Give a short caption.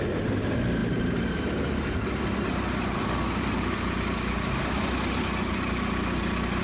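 Triumph Sprint ST 1050's three-cylinder engine running under way over a steady rush of wind and road noise.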